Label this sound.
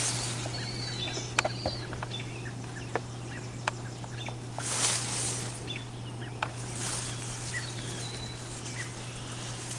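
rustling leaves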